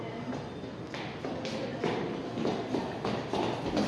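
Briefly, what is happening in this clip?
Ice hockey play in an arena.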